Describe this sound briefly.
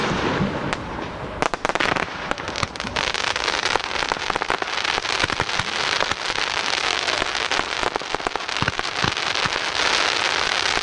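Fireworks going off: a quick string of sharp bangs and pops from aerial shells and comets.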